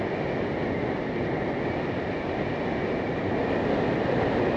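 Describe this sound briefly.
A motorcycle under way.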